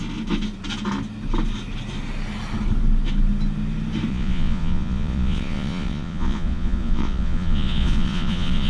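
Road and wind noise of a towed rig on the move behind a 2012 Chevrolet Silverado 1500, with the steady drone of the truck's 5.3-litre V8. Scattered clanks and rattles come from the hitch, and the engine note drops about two thirds of the way through.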